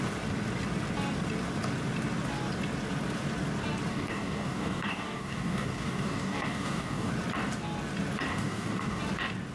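Kitchen knife slicing a red chilli on an end-grain wooden cutting board: from about halfway through, the blade taps the board roughly once a second with a sharp click. A steady hiss and hum run underneath.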